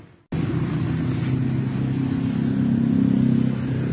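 A small engine running steadily with a low hum, which cuts in after a brief silent gap about half a second in.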